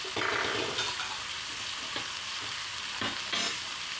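Streaky bacon and a beef burger patty frying in hot pans, a steady fat sizzle with a few brief louder bursts about half a second in and again past three seconds.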